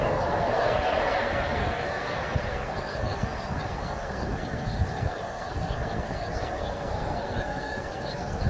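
F-2 fighter's F110 jet engine running at low power with a steady high whine and a distant rush, loudest at first and easing off as the jet rolls away down the runway. Small birds chirp over it from about halfway through.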